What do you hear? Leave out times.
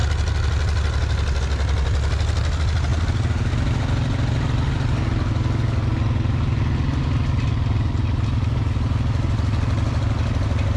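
Farmall 560 tractor's six-cylinder engine running steadily as it pulls a forage wagon across the field.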